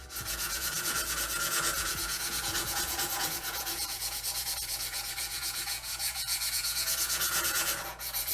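Strip of sandpaper pulled rapidly back and forth, shoeshine-style, across a carved wooden fishing lure body held in a vise: a steady rhythmic rasping rub that stops about eight seconds in.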